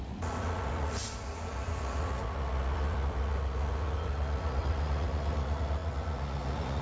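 SunRail diesel locomotive running at the platform: a loud, steady, deep engine hum, with a short hiss of air about half a second in.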